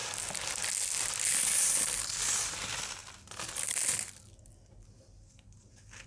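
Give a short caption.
Hands breaking and crumbling dried, dyed cornstarch blocks into powder.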